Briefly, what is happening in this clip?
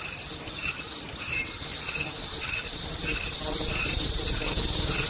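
Fully automatic face mask production machine running.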